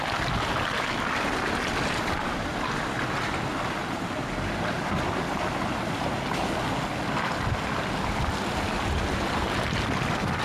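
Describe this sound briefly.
Steady rush of shallow water running across a gravel track, with Ineos Grenadier 4x4s driving off over the gravel.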